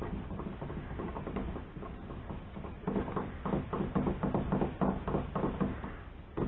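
Rapid light metallic clicking and rattling as a mini lathe's cross slide and its gib adjustment are worked by hand. The clicks come in runs, loudest from about three to six and a half seconds in.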